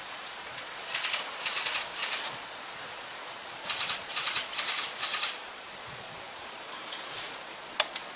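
Airsoft electric rifle firing several short full-auto bursts of rapid clicks, in two strings about two seconds apart. A single sharp click follows about seven and a half seconds in.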